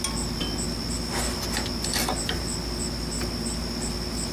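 A few scattered light metallic clicks as the self-adjuster cable of a Ford Bronco II rear drum brake is pulled up and let go, working the adjuster lever against the star-wheel adjuster. This is a check that the freshly installed self-adjusting mechanism moves freely. A steady high pulsing trill runs underneath.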